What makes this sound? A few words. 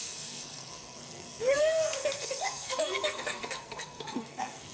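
baby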